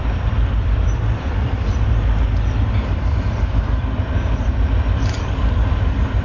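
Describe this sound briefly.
EMD diesel locomotives led by a GP35 approaching on a freight train, their engines running with a deep, steady rumble.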